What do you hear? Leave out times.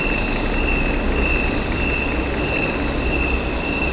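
Crickets chirping steadily in the background, a thin high trill pulsing evenly, over faint hiss.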